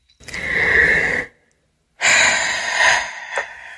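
A woman sighing twice: two long, breathy exhales about a second each, with a small mouth click near the end. They sound like exasperated disbelief.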